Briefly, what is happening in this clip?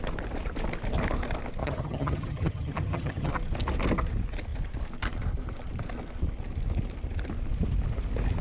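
Giant Reign mountain bike ridden fast downhill over dirt and rock: wind buffeting the microphone as a steady rumble, with tyres on loose ground and constant rattles and knocks from the bike over bumps.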